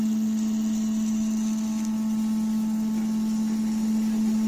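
Stepper motors of a CNC pen gantry driving the carriage in one long, constant-speed move. The result is a loud, steady machine whine that stops abruptly near the end.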